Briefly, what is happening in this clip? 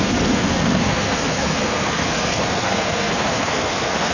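Heavy rain pouring down on a tarp and the ground, with water streaming off the tarp's edge.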